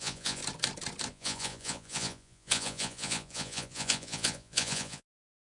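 Mechanical typewriter typing: a rapid run of key strikes, about six a second. There is a short pause a little over two seconds in, then the typing resumes and cuts off abruptly about five seconds in.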